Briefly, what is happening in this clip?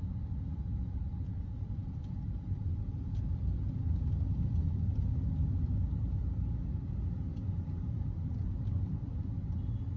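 Steady low rumble of a car on the move, heard from inside the cabin.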